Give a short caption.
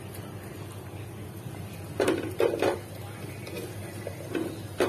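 Irregular light knocks and clinks against an aluminium pressure cooker pot, about a dozen of them.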